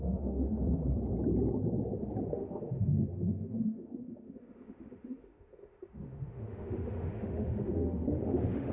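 A low rumbling ambient soundscape that swells, fades about halfway through, then builds again with a faint hiss above it.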